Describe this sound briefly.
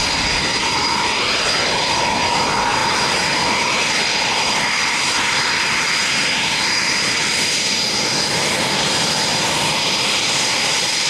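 Eurofighter Typhoon's twin EJ200 turbofans running at taxi power, a steady high-pitched whine over a rushing jet noise.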